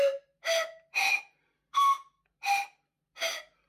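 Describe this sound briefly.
Toy pan pipes made of clear plastic tubes, blown across the open tops: eight short breathy notes, each at a different pitch. The last two notes are longer and windier. It is a simple attempt at a tune.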